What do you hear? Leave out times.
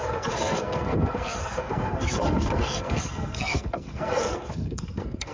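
Electric motor and drivetrain of a Redcat Ascent RC rock crawler whining steadily as it climbs over rocks.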